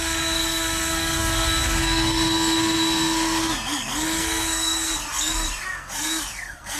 Sound effects > Other mechanisms, engines, machines
Máy Thỏi Không Khí - Air Blow Machine 2
Air blow machine. Record use iPhone 7 Plus smart phone 2026.01.20 16:35
air, blow, fast, machine